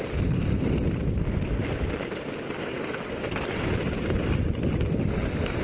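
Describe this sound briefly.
Wind rushing over an action camera's microphone as the wearer skis downhill.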